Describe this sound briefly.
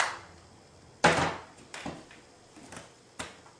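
Handling noise: about seven sharp clicks and knocks at uneven intervals.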